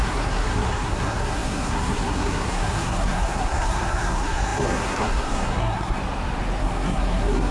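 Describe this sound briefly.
Street traffic.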